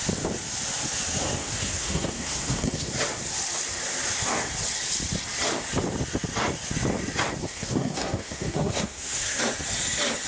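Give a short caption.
Steam locomotive working a train on the move, heard from just behind its tender: a steady, quick rhythm of exhaust beats over a constant rush of steam and air.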